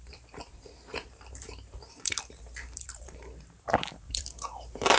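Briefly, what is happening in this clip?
Close-miked eating sounds: a person chewing and crunching mouthfuls of gan-jjajang black bean sauce with onion chunks and a fried dumpling, with many irregular wet crackles and crunches.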